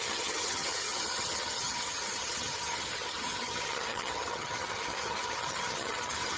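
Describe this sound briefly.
Hot vegetable broth sizzling and hissing steadily in a hot stainless-steel pot of toasted Carnaroli rice as the first ladleful boils off in steam.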